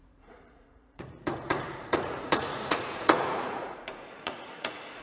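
Hammer driving nails into a timber ridge batten: a quick run of about a dozen sharp strikes starting about a second in, getting lighter toward the end, each with a ringing echo.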